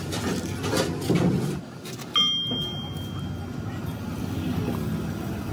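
A metal part struck or dropped with a sharp clank about two and a half seconds in, ringing with a bright tone that fades within about a second. A few duller knocks come before it, over a steady low rumble.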